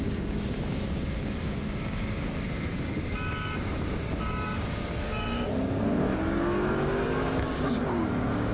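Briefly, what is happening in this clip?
A 2006 Porsche 911's 3.6-litre flat-six and a stock 2007 Mustang GT's 4.6 V8 accelerating hard side by side at wide-open throttle, the engine note repeatedly rising in pitch and dropping back at each upshift. Three short beeps sound before each of the two runs.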